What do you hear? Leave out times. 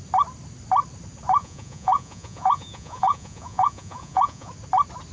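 White-breasted waterhen call.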